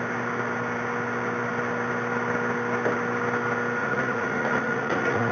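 Metal lathe running steadily with a hum of several steady tones, its reamer backed off and not yet cutting. A faint click about five seconds in.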